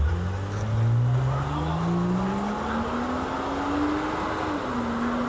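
A car accelerating hard as it pulls away. The engine note climbs steadily for about four and a half seconds, then drops a little and holds steady.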